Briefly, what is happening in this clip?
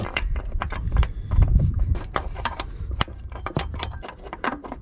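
Pneumatic air ratchet running in a short burst, a steady hiss with a low hum, backing out a bracket bolt.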